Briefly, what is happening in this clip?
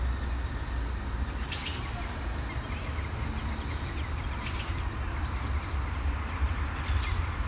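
Outdoor ambience: a steady low rumble with small birds chirping here and there.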